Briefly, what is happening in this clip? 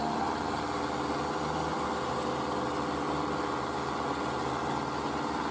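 Mahindra Arjun Novo 605 tractor's diesel engine running steadily.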